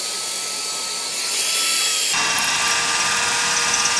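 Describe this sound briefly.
Electric drill boring into the steel door of a Griffon CLE I.30.K burglary-resistant safe beside the lock, in an attempt to drill out the bolt area.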